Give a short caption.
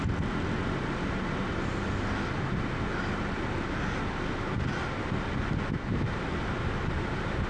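Wind buffeting the microphone in irregular gusts over a steady low background rumble.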